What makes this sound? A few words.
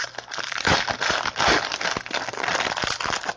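foil wrapper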